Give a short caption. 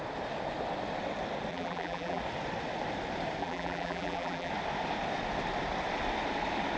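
Small rocky stream flowing over stones and little cascades: a steady rush of water.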